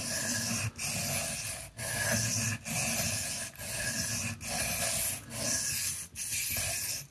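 Knife blade stroked in nine even, scratchy passes across a wet Shapton Kuromaku 1000-grit ceramic whetstone, a little more than one stroke a second. The rasp is the burr on the edge dragging on the stone.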